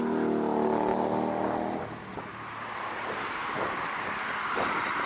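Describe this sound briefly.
Road traffic and wind on the microphone while riding along a roadside sidewalk.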